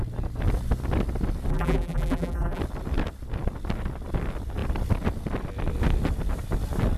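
A longtail boat's engine running steadily at speed, with wind buffeting the microphone in gusts and the wake rushing along the hull.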